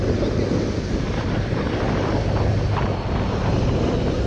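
Motorboat engine running steadily at speed while towing a parasail, a constant low hum under the rush of the wake and wind on the microphone.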